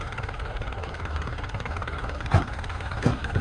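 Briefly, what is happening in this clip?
Hoa Mai light dump truck's diesel engine running steadily while its tipper bed unloads soil.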